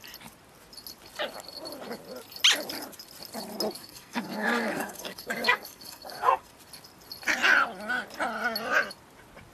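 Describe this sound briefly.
Two puppies play-fighting over a twig, growling and barking in bursts.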